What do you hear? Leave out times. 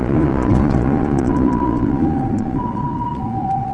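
Car road and engine noise while driving, falling away as the car slows.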